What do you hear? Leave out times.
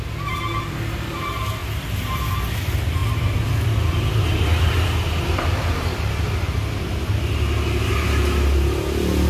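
Road traffic: motor vehicle engines rumbling steadily.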